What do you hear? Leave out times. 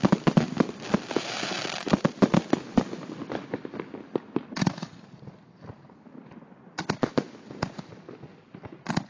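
Aerial fireworks display: shells bursting overhead.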